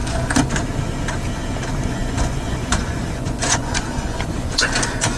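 Mercedes Comand in-dash six-disc CD changer working after slot one is selected for loading: a faint run of irregular mechanical clicks and ticks over a low steady hum.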